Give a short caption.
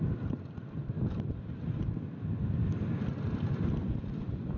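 Rushing wind noise and rattling on the onboard camera microphone of a high-altitude balloon payload.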